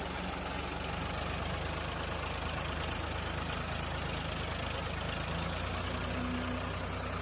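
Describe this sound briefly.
Farmtrac 60 tractor's three-cylinder diesel engine running steadily under load while it pulls a seed drill through sand.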